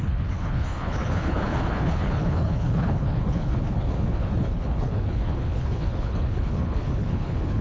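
Car driving: steady road and wind noise, a low rumble without break.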